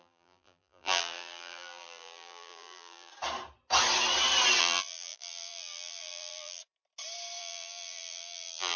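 Corded power saw cutting hatch openings in 3/4-inch pressure-treated plywood, in several runs. Between the loud cutting stretches the motor runs at a steady pitch, and the sound cuts off suddenly a few times.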